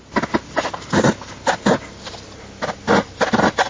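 Japanese pull saw starting a cut in a small wood block: about ten short, uneven rasping strokes as the kerf is begun, typical of a beginner's short starting strokes.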